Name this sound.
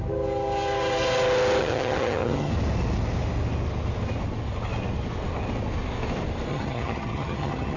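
freight train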